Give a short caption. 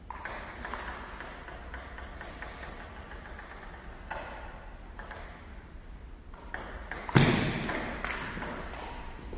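Table tennis rallies: the plastic ball clicking off paddles and the table in quick, uneven succession, in a sports hall.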